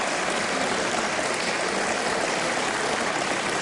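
Steady applause from many people in the chamber.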